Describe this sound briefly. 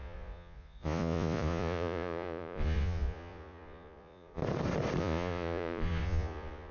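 Thalia 30 mm fireworks cake firing.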